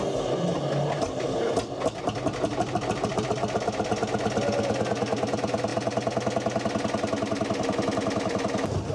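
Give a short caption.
Lanz Bulldog tractor's single-cylinder two-stroke engine running with a steady beat of exhaust pulses, with voices in the background.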